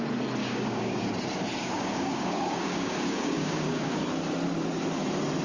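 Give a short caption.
A pack of figure-eight stock cars racing, their engines running together in a continuous drone.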